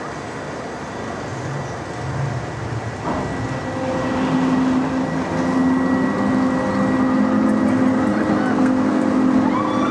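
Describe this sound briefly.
Huss Giant Frisbee pendulum ride running.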